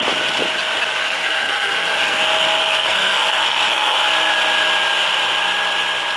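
Small tiller outboard motor pushing a skiff under way: a steady whine over a hiss of water and air. It grows a little louder a couple of seconds in, then fades out near the end.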